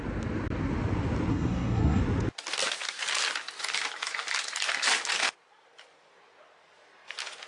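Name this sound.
paper wrapper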